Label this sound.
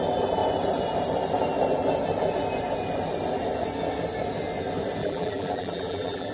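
washing machine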